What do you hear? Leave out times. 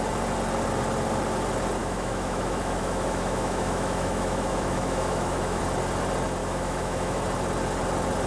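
Cessna 175 Skylark's geared six-cylinder Continental GO-300 engine and propeller droning steadily inside the cabin during the landing approach.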